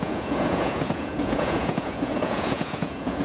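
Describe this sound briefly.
Double-stack intermodal container freight train rolling past at close range: a steady, loud rumble of steel wheels on the rails, broken by irregular clicks and knocks as the cars' wheels cross the rail joints.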